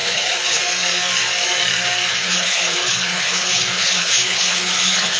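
Stick blender running steadily, submerged in a deep batch of soap oils and lye solution and being moved in small circles to blend the raw soap batter.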